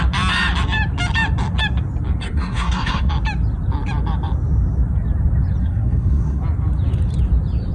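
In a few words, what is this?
goose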